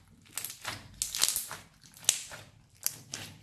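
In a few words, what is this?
slime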